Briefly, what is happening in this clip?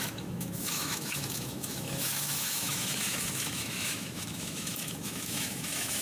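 Paper napkin rustling and crinkling as it is handled and wiped across the mouth, over chewing.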